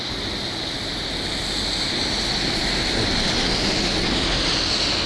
Sound effects > Vehicles
tampere bus19
transportation, bus